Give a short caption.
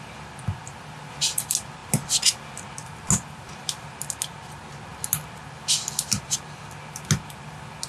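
Plastic building bricks being handled and pressed together by hand: irregular sharp clicks and snaps, sometimes in quick pairs, over a faint steady background hum.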